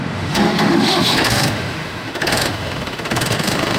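Mahindra 585 DI tractor's four-cylinder, 2979 cc diesel engine idling, with a few louder noisy stretches over the running engine.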